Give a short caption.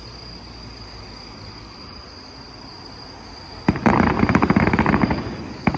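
Fireworks going off.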